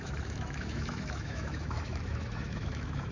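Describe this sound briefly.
Water spurting and trickling steadily from a leak in a park irrigation line.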